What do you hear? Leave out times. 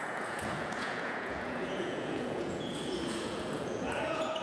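Table tennis ball clicking back and forth off rackets and the table in repeated rallies, over a steady background chatter of many voices in a large sports hall.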